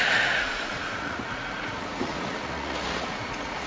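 A soft breathy hiss in the first second, then low steady background noise, during a side-lying chiropractic twist adjustment that gives no joint crack or pop.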